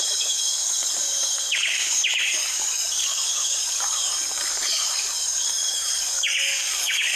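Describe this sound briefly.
Tropical rainforest ambience.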